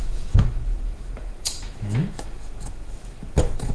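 A black hard-shell briefcase card box being handled and turned on a table, giving a few scattered clicks and knocks from its frame and latches: a dull knock about half a second in, a sharper click a little later, and two more clicks near the end.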